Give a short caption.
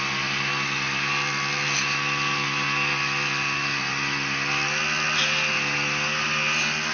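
Small gasoline engine of a lawn mower cutting thick, overgrown grass, running steadily. Its pitch dips briefly a few times as the engine bogs under the load of the tall grass.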